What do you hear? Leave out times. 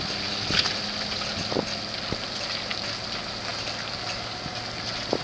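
Pickup truck towing a boat trailer up a ramp: a low steady engine hum under wind.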